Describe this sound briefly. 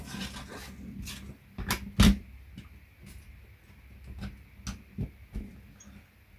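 Hands handling an opened Dell laptop power brick and its cables on a workbench.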